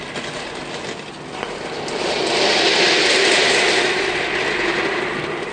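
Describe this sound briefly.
Thousands of 8 mm steel ball bearings rolling and clattering against one another as their tray is shaken: a dense, continuous rattle that swells and fades in waves.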